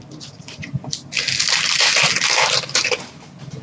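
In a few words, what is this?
card pack wrapper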